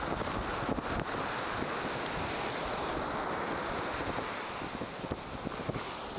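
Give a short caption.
Strong wind buffeting the microphone.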